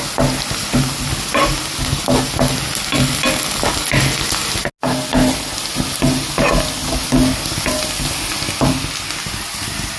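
Chopped onions sizzling in oil in a frying pan while a spatula stirs them, knocking and scraping against the pan in quick, irregular strokes. The sound breaks off for a moment about halfway through, and the stirring stops near the end, leaving the sizzle.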